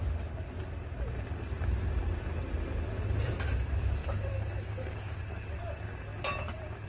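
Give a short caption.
Metal spoon clicking and scraping against a metal pan as a thick, creamy chicken stew is stirred, over a steady low rumble.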